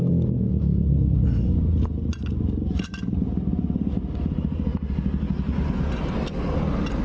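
A motorcycle engine running steadily, a low rumble with a fast pulse, mixed with light metallic clicks and scrapes from gears and clutch parts being handled.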